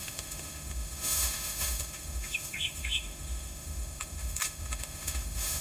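Pruning shears snip a dragon fruit stem with one sharp click about two-thirds of the way in, after a smaller click just before. Leaves rustle around it, and a bird chirps briefly near the middle.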